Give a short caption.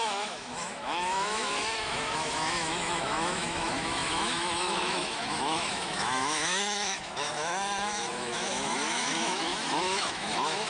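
Several large-scale RC off-road buggies' small two-stroke petrol engines racing, revving up and down in overlapping, rising and falling pitches.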